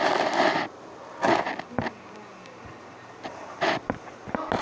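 Phone handling noise: fingers rubbing and brushing over the microphone in several bursts, with a few sharp knocks and clicks as the phone is moved and propped up.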